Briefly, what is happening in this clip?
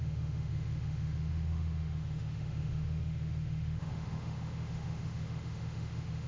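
Infiniti G37's 3.7-litre V6 engine running at idle, a steady low rumble.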